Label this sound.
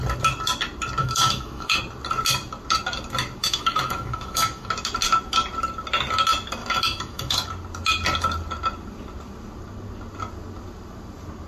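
spoon stirring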